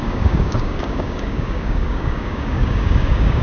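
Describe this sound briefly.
Wind buffeting the microphone of a camera mounted on a moving electric scooter.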